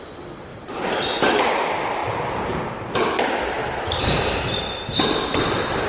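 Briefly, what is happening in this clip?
Squash rally.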